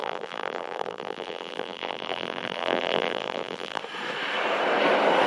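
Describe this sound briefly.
Jet airliner engines running, a high whine of steady tones over a rushing noise that swells and fades several times, with wind gusting across the microphone.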